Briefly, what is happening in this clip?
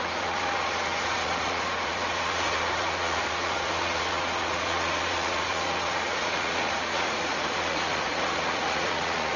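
Kubota MG73 tractor's diesel engine running steadily under load as it works a dry grass field with a rear implement, getting gradually louder as it draws near.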